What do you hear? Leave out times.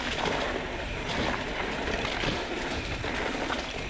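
Ride noise from an electric mountain bike on a dirt trail covered in dry leaves: tyres rolling and crunching through the leaves, with the bike rattling and knocking over bumps.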